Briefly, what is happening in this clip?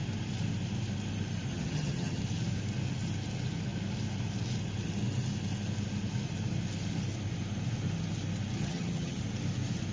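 Chicken tocino sizzling in a nonstick frying pan over a steady low hum.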